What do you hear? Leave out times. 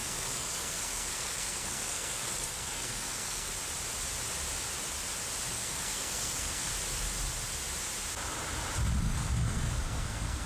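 Steady rain hiss with rolling thunder.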